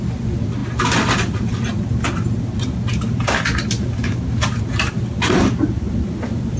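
Someone rummaging off to the side for a phone case: a few scattered knocks, clicks and rustles, the loudest about five seconds in, over a low steady hum.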